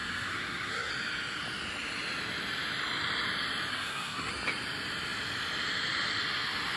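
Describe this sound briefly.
Gas torch flame hissing steadily.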